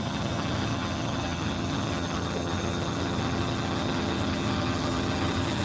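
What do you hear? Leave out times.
MEEC Tools electric lawn mower's universal series-wound AC motor and cutting blade spinning up as the supply voltage is raised toward its rated 230 V: a steady motor whine and blade hum rising slowly and evenly in pitch and growing louder.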